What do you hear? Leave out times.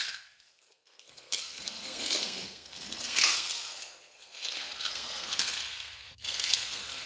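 Rustling and clattering of toy trains and plastic and wooden track being handled and moved, in swells of noise.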